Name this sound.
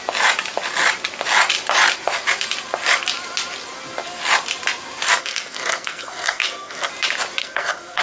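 knife whittling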